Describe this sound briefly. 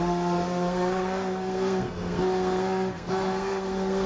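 A 1982 Mazda RX-7's rotary engine, heard from inside the cabin, running hard on track. Its pitch climbs through the gears and drops suddenly at several upshifts.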